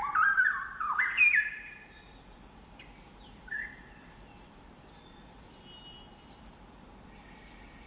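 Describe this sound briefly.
Straw-headed bulbul singing.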